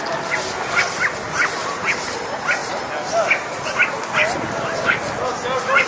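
Repeated short, high yelping calls from an animal, about two a second, over the murmur of people talking.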